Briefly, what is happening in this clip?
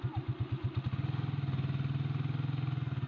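Motorcycle engine of a tricycle (motorcycle with sidecar) running under way, heard from inside the sidecar. The engine note rises and falls as it speeds up and slows down. At a few moments it drops to a slow, even pulsing beat.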